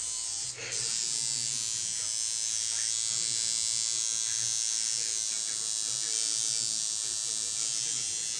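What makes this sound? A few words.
tattoo machine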